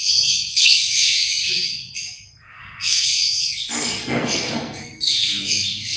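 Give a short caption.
A flock of caged lovebirds chirping and screeching shrilly in overlapping bursts.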